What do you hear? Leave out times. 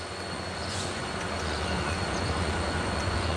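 Diesel locomotive approaching at the head of a short train.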